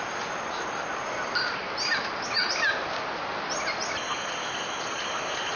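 Rainforest ambience: a dense, steady insect drone with high buzzing tones. In the middle, a bird gives a run of about six short call notes.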